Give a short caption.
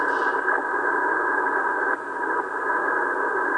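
Heavy QRM on the 20 m amateur band, heard through an Icom IC-9100 transceiver's receiver in upper sideband: steady noise with several steady tones in it, broken by brief dips. The uploader suspects it may be a radar signal.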